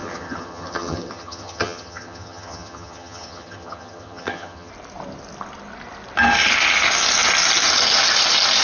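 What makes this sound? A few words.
sizzling oil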